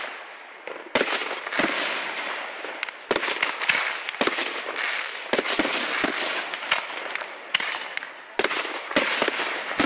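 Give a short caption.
Aerial fireworks display: a rapid, continuous series of shell bursts.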